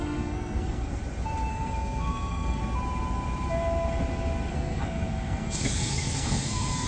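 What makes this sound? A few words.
electric train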